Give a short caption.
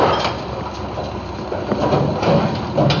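Front-load garbage truck's engine revving up to drive the hydraulic arms as they lift a dumpster over the cab.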